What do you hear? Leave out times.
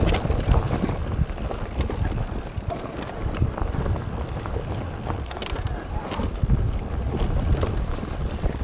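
Mountain bike rolling over a trail: tyre noise on rough ground with scattered rattles and knocks from the bike.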